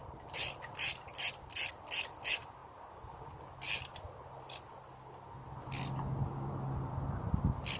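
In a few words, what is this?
ratchet wrench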